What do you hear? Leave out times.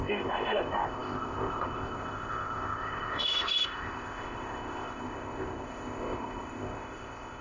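Motorcycle running at highway speed, its engine and road noise under wind rushing over the microphone.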